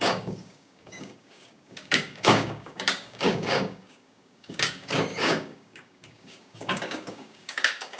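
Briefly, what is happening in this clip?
Cordless drill-driver with a socket bit driving a screw through a radiator wall bracket into the wall, with many sharp knocks.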